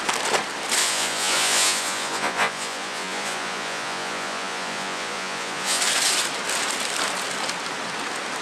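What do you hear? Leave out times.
Mountain stream rushing steadily.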